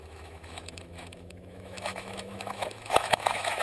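Rustling, scraping and sharp knocks right on a GoPro Hero2 camera as a hand handles it where it is strapped to a dog's harness. The sound builds from about two seconds in and is loudest near the end.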